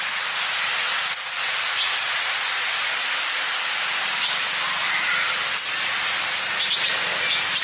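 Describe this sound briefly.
Small songbirds calling in woodland.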